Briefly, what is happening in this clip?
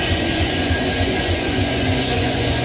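Diesel locomotive standing with its engine idling: a steady drone with a low throb and a few faint, steady whining tones above it.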